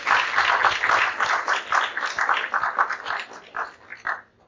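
Audience applauding, the clapping thinning out to a few last claps and dying away shortly before the end.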